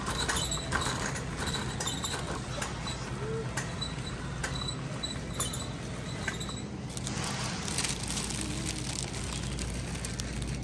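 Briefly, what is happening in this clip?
Shopping cart rolling and rattling, with many small clatters over a steady low hum.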